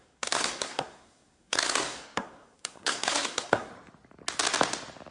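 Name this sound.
firework cake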